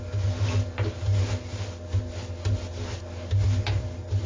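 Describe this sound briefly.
A bristle brush sweeping aluminium chips across a metal T-slot machine table: irregular scratching swishes with a few sharp clicks of chips and bristles striking metal.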